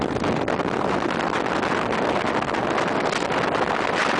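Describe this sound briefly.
Small motorboat under way across open water: steady engine and water rush, with wind buffeting the microphone.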